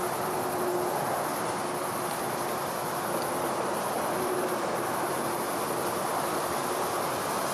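Steady outdoor ambience by a calm river: a constant high chirring of crickets over an even low rush of background noise, with a faint hum that comes and goes.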